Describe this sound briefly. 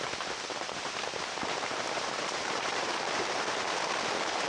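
Heavy rain falling on a canvas bell tent, heard from inside.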